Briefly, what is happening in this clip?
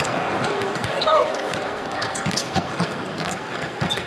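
Basketball being dribbled on a hardwood court, a string of short sharp bounces, under steady voices shouting and talking in a large hall.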